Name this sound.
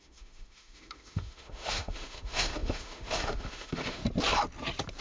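hand plane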